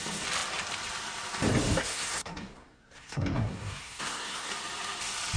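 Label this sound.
frying pan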